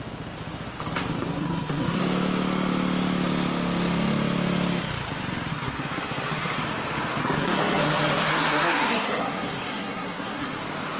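Yamaha Cygnus-X 125 scooter's single-cylinder four-stroke engine through a Josho1 Hyper Racing aftermarket muffler, idling and then accelerating away. The exhaust note rises after about a second and a half, drops off about four and a half seconds in, and rises again about seven and a half seconds in, before fading into general traffic noise.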